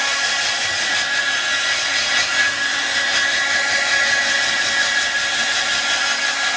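Hair dryer running steadily, a high motor whine over the rush of air, blowing on a puppy's fur.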